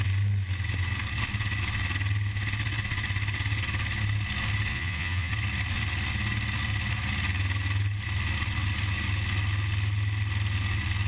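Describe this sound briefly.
Kawasaki KLR dual-sport motorcycle's single-cylinder engine running steadily under way on a dirt trail, with wind and road noise at the camera mounted low by the front wheel.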